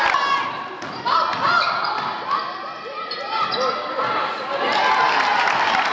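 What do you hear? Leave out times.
Basketball bouncing on a gym floor during live play, among players' and spectators' voices, with the echo of a large gym.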